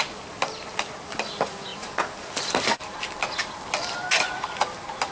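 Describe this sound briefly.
Golf ball bounced repeatedly on the face of a golf iron.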